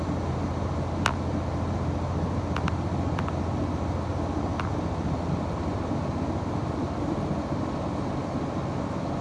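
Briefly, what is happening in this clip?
Diesel engine of a limited express diesel train running at speed, heard from inside the passenger car.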